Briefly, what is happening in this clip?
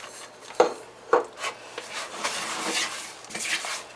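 Silicone spatula stirring and scraping brown sugar and melting margarine around a nonstick pan in quick, irregular strokes.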